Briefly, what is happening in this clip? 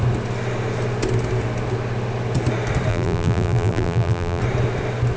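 Typing on a computer keyboard: quiet, irregular key clicks over a steady low hum.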